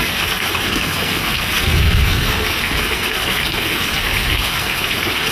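Low-flow waterfall: a thin sheet of water trickling down a rock slab and splashing into a shallow pool, a steady hiss of running water.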